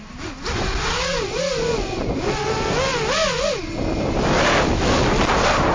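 Brushless MT2205 motors of a racing quadcopter spinning 5040 three-blade props, heard from the onboard camera: a whine that rises and falls in pitch with the throttle. From about three and a half seconds in it turns into a steady loud rush of motor and wind noise as the quad flies.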